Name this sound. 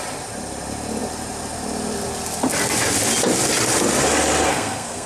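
car engine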